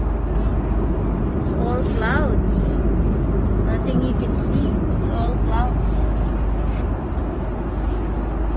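Airbus A330 airliner cabin in flight: the engines and the airflow past the fuselage make a steady, loud, low rush.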